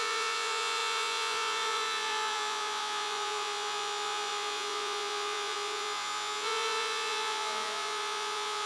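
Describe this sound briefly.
Router running at high speed, a steady whine whose pitch drifts slightly as the bit cuts rabbets into the wood.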